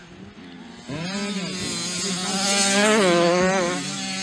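Motocross bike engine arriving close about a second in and revving hard, its pitch rising, dipping and rising again with the throttle.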